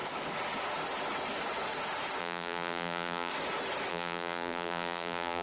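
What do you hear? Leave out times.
Motor-driven sugarcane juice crusher running: its ridged steel rollers and boxed gearing make a loud, steady mechanical drone with a few steady whining tones through it.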